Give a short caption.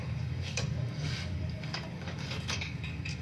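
Scattered clicks and taps of SATA cables and plastic connectors being handled inside a metal desktop PC case.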